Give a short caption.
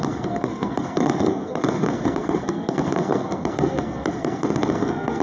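Aerial fireworks bursting in a dense, continuous barrage: many rapid sharp bangs and crackles overlapping.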